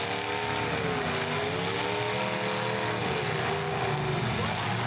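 Full-size demolition derby cars' engines running hard and revving, the pitch swelling up and down several times.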